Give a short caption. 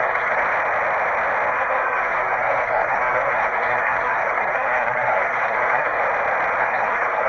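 Steady hiss of static on the analog FPV video link's audio channel, which carries the sound from the wing's onboard camera microphone.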